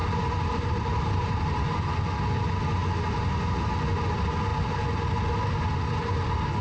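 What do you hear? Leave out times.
Wet/dry shop vacuum rigged as the blower of a homemade drum furnace, running steadily with a constant motor whine over a low rumble as it forces air into the furnace.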